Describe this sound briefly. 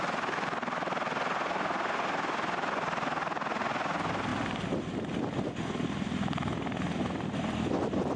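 A C-130 Hercules's turboprop engines pass overhead with a steady low drone.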